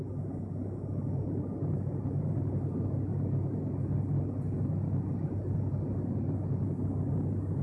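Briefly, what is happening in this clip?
Cabin noise of an ATR 72-500 turboprop in flight, heard from a window seat beside its Pratt & Whitney PW127 engine and six-bladed propeller.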